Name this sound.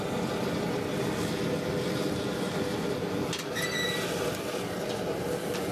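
hammer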